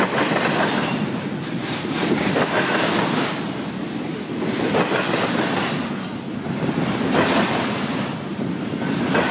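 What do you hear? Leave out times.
Double-stack intermodal freight train rolling past at close range.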